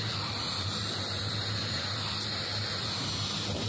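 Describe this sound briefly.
Small butane torch burning with a steady hiss as it heats solder-seal connectors, melting the solder inside and shrinking the sleeves.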